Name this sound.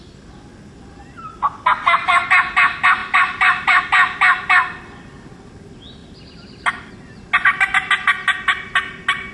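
turkey call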